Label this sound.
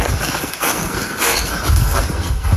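footsteps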